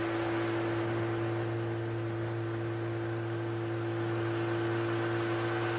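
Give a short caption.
Motorboat engine running at a constant speed, a steady drone with a fixed low hum and a higher steady tone over it.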